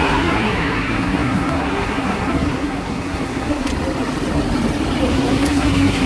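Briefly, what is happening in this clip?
A steady engine rumble with a constant low hum, under a wash of outdoor background noise.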